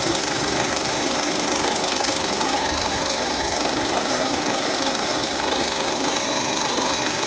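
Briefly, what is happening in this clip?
Homemade belt-driven branch chipper, powered by a small petrol engine, running steadily while branches are fed in and cut into chips: the engine's steady running mixed with continuous cracking and splintering of wood.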